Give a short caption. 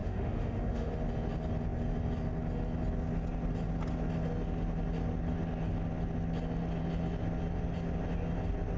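Car driving at highway speed, heard from inside the cabin: a steady drone of engine and tyre noise with a constant hum above it.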